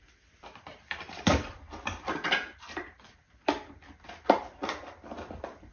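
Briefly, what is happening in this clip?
Cosmetic jars and small cardboard product boxes being handled and set down among open shipping boxes: a string of irregular light taps, knocks and rustles.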